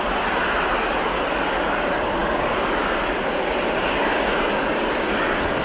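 Airbus A330-300's Rolls-Royce Trent 700 turbofan engines at takeoff thrust, a steady jet noise as the airliner rotates and climbs away.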